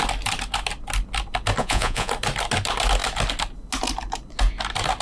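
Fast typing on a computer keyboard: a dense, uneven run of key clicks, with a short pause a little before four seconds in, then more typing.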